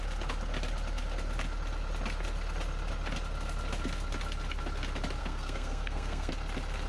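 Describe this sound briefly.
Heavy truck loaded with acacia logs, its diesel engine running steadily under load as it crawls forward.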